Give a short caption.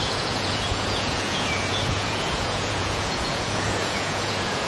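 Outdoor woodland ambience.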